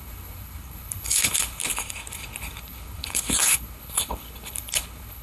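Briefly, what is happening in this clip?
Small clear plastic bags of square resin diamond-painting drills crinkling as they are handled, in a few short, separate rustles.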